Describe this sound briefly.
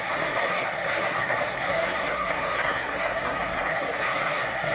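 Dirt-track race car's engine running hard at racing speed, heard from inside the cockpit as a loud, steady drone with no let-up.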